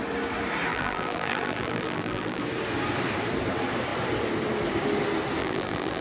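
Jet noise from a Garuda Indonesia Airbus A330's two engines as it passes low overhead on landing approach with its gear down: a loud, steady roar.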